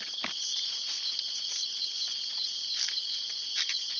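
Steady high-pitched chorus of night insects, with one sharp click about half a second in and a few faint rustles as leafy greens are handled.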